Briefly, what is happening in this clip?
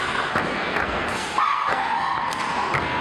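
Step team stepping in unison on a gym floor: a steady run of sharp boot stomps and thuds, with a couple of long, steady high-pitched calls over them.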